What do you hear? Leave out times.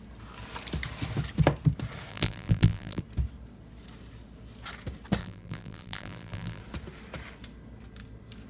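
Hands pressing and patting play-dough onto an aluminium-foil base: a run of irregular small clicks, taps and foil crinkles.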